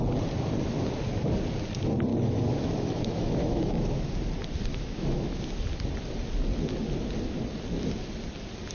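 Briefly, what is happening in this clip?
Thunder rolling.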